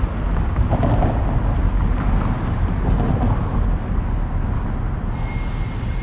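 City street traffic noise under a steady low rumble of wind on the microphone, with a faint steady high tone that comes in about five and a half seconds in.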